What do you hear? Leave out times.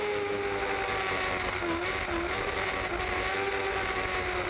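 Kawasaki ZX-6R 636 inline-four engine running hard at racing speed.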